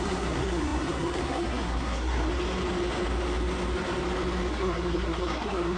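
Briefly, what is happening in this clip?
Freight train rolling past.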